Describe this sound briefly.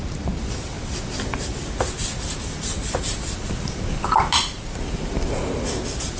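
Wet watercolour brush stroking and dabbing on paper and in a paint pan, laying a swatch of paint thinned with water: faint scratchy brushing with a few light taps.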